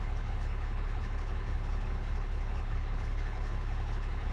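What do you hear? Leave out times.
A 2017 Mack truck's Cummins diesel engine idling steadily.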